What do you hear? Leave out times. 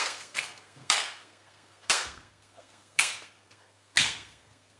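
Hand clapping in a theatre.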